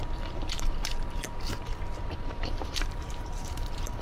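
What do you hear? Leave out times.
Close-miked chewing and biting of grilled meat skewers in chili oil, with many short sharp mouth clicks and smacks scattered throughout.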